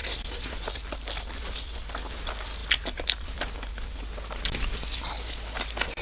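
A person biting into and chewing xuemian dousha, fried egg-white puffs filled with red bean paste and dusted with sugar: crunching and crackling of the fried crust and sugar, with scattered sharp clicks and wet mouth sounds.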